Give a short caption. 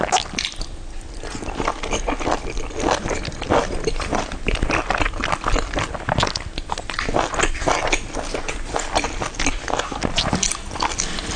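Close-miked eating sounds: biting into and chewing pan-fried stuffed buns, with wet smacking and light crunching.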